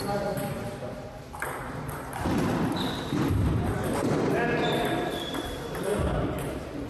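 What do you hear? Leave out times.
Table tennis rallies: the celluloid-type ball knocking sharply back and forth off rubber bats and the table top in quick, uneven strokes, with a few louder hits.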